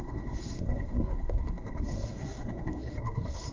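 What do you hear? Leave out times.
Barn owl owlets giving short, repeated hissing begging calls over a steady low electrical hum.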